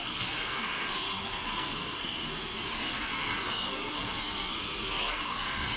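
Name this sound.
hair dryer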